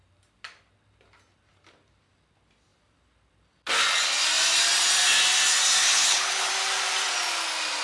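Handheld electric circular saw starting up about three and a half seconds in and running through wood as it cuts the last stretch of a homemade saw guide track, then cutting off suddenly near the end. Before it, quiet handling with one sharp click as the saw is set into the track.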